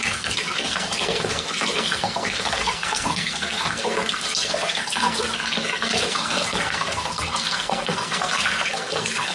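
Kitchen tap running into a stainless steel sink, with water splashing as hands rinse and rub linked black pudding sausages under the stream.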